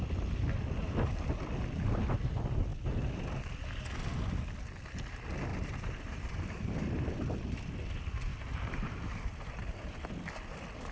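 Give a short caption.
Wind buffeting an action camera's microphone on a descending Whyte G-170 mountain bike, with the rumble of its tyres on gravel and dirt and frequent knocks and rattles of the bike over bumps.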